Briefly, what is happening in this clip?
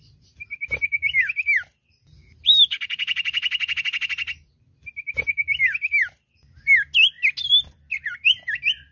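Ioras (cipoh/sirtu) calling.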